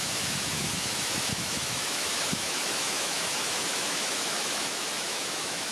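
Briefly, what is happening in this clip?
Thin waterfall spilling down a rock face into a shallow pool: a steady, even rush of falling water.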